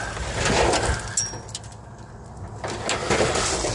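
Footsteps and rustling through dry fallen leaves and weeds, with a few light clicks.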